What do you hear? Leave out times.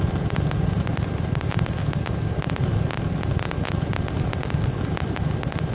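Steady low drone of the Skyranger microlight's engine in cruise, with frequent irregular clicks and crackles over it.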